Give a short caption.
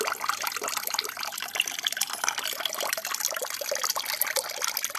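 Aquarium water running continuously, a steady trickling and splashing.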